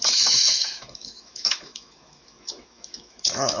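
Plastic toy parts handled and fitted together: a short scraping rustle, then a sharp click about one and a half seconds in and a few lighter ticks.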